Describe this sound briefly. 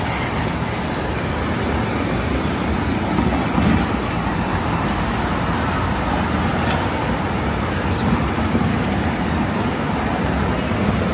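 Road traffic.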